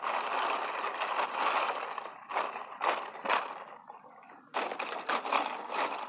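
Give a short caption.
Plastic LEGO bricks clattering and sloshing in a plastic tub of hydrogen peroxide as a rubber-gloved hand pushes them down and shifts them between tubs.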